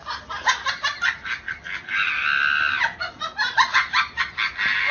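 People laughing hard in quick bursts, with a long high-pitched shriek of laughter about two seconds in.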